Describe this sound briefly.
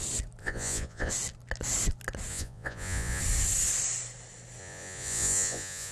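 Close-miked ASMR mouth sounds.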